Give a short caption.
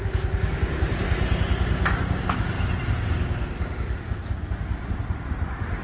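Honda 125 cc four-stroke underbone motorcycle engine idling steadily while it warms up.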